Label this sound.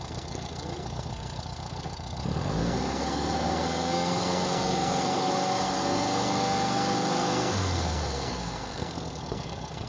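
car engine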